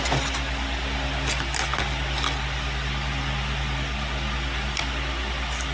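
A plastic knife and fork clicking a few times against a paper hotcake tray, over a steady low hum.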